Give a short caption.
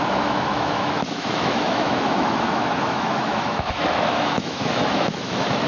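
Aerial fireworks shells bursting overhead.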